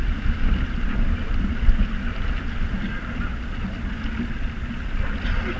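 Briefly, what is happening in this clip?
Water rushing and splashing along the hull of a Hanse 355 sailing yacht moving under sail, with a steady low rumble underneath.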